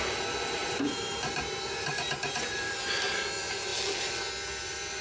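Light clicks and a knock about a second in from the knife carriage of a vinyl cutter being handled and nudged into position, over a steady electrical hum.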